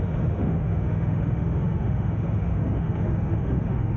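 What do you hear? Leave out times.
Sport motorcycle engine running steadily at freeway cruising speed, under an even rush of road and wind noise.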